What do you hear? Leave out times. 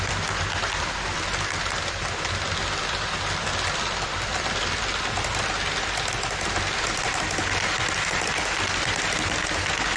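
HO-scale model trains running on KATO Unitrack past the microphone: a rapid, steady clicking and rattling of small metal wheels over the rail joints.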